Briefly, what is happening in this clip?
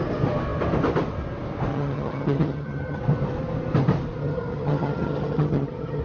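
Nankai 6000 series electric train running, heard from a resistance-controlled motor car with Mitsubishi traction motors.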